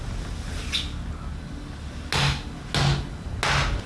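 Three short, sharp knocks, evenly spaced about two-thirds of a second apart, in the second half, over a low steady room hum.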